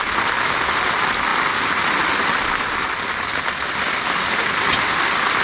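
Steady rain falling on the tent fabric and the wet wooden deck, a dense even patter.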